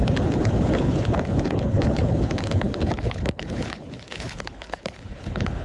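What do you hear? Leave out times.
Tropical-storm wind gusting hard against the microphone.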